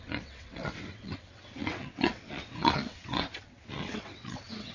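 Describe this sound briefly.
Pigs grunting in a run of short, irregular calls.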